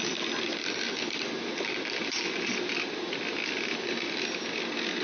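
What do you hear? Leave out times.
923-series Doctor Yellow Shinkansen inspection train moving slowly and distantly: a faint thin high wheel squeal and clusters of light clicks from the wheels on the track.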